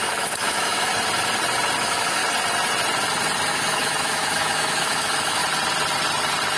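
Suzuki Ignis engine running with a steady, rough, snoring-like rattle from its V-belt drive. The noise keeps pace with engine speed and comes from a worn bearing, which the mechanic traces to the V-belt tensioner pulley.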